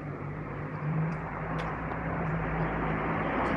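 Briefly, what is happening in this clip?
A passing vehicle.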